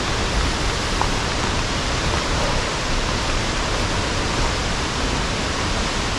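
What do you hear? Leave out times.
Steady, unbroken rush of flowing or falling water.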